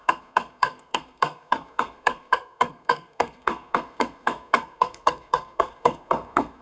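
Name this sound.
hatchet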